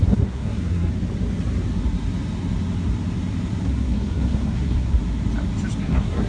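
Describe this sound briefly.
Dodge Ram 1500's 5.7 Hemi V8 idling steadily, left running to watch its coolant temperature after a new temperature sending unit was fitted.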